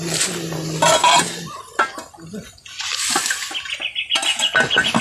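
A metal lid clattering and clanking onto a black cooking pot, with a few knocks about a second in and the loudest clanks near the end as the lid is set down. Quick, evenly spaced bird chirps run through the background from a little past four seconds in.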